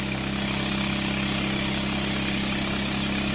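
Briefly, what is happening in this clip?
Small diesel engine converted into an air compressor, running steadily at an even speed, with a steady hiss from a vapor-blasting cabinet in use.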